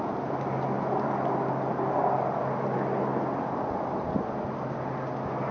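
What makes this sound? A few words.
engine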